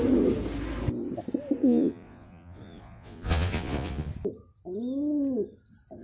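Pigeon cooing: low rising-and-falling coos, with a short rustling burst about halfway through, then a run of evenly spaced single coos.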